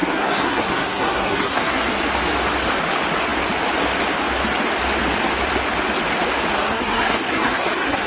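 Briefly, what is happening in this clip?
Shallow creek running over a rocky riffle: a steady rush of flowing water.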